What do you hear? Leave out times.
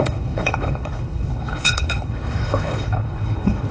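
Clinks and knocks of ceramic bowls, some with a brief ring, and dull thuds as sliced carrots are tipped from a bowl into a large plastic jar, at irregular intervals.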